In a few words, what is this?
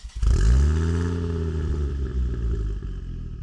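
car exhaust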